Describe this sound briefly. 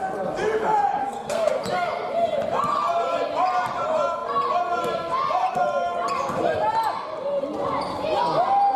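Live basketball play in a large, echoing sports hall: the ball bouncing on the court and many short, high sneaker squeaks on the floor throughout, with players' voices among them.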